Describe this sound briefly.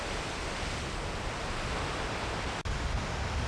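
Ocean surf washing against the foot of sea cliffs, a steady rushing noise.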